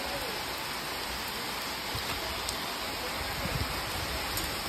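Steady rain falling on pond water and a concrete bank, an even hiss, with a few low bumps in the second half.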